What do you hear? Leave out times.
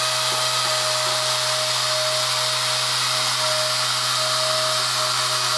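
Hand-held pneumatic polisher running steadily, a constant whine over a hiss, as its pad is worked slowly back and forth polishing stained deposits off a wetted chamber door cover plate.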